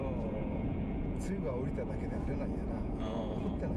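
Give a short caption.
Steady low rumble of road and engine noise inside a moving car's cabin.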